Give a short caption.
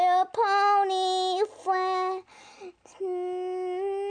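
A child humming a wordless tune in a high voice: long held notes broken by short pauses.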